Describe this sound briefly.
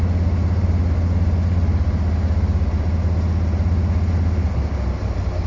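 Deutz-Fahr 36.10 chamomile harvester running steadily as it works the crop, its diesel engine and picking mechanism making a continuous mechanical din.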